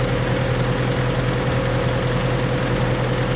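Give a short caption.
Heavy truck's engine running steadily for most of the time.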